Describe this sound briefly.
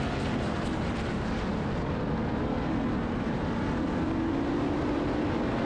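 Street stock race car's engine at racing speed, heard on board with heavy wind and road noise.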